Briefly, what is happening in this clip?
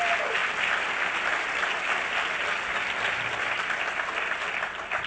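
Audience applauding in a large hall.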